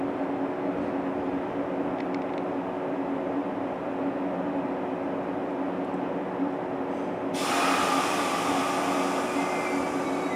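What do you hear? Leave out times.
Electric multiple-unit train standing at the platform, its onboard equipment running with a steady hum of several low tones.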